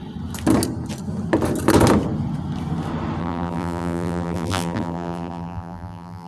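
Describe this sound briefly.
Handling noises of a Kohler CV15S carburetor and a pair of locking pliers being moved and picked up off a concrete floor: a few scattered knocks and scrapes.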